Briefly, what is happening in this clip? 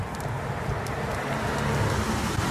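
Outdoor walking noise: light footsteps of a person and a dog on pavement over a steady rumble of wind on the microphone.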